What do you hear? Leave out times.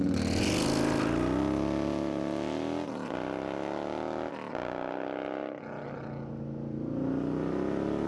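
Harley-Davidson Milwaukee-Eight 128-cubic-inch V-twin with a Feuling 521 cam, through a D&D Big Bore exhaust, accelerating through several gears, its pitch climbing and dropping back at each shift.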